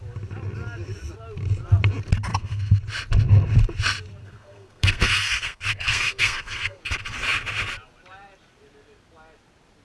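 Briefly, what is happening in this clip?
Muffled talking buried under heavy rubbing and knocking on the microphone as a body-worn action camera is handled and moved around.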